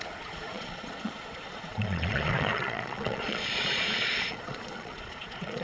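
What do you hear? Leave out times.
Scuba regulator breathing heard underwater.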